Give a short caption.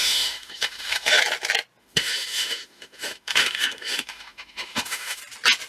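Cardboard-and-plastic coin-cell blister packs being handled and torn open: a series of sharp cracks and snaps, about five, with papery rustling between them.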